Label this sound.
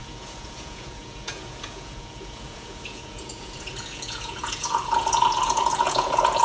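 liquid pouring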